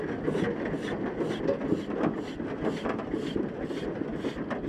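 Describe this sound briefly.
1910 Minneapolis 22hp steam traction engine running.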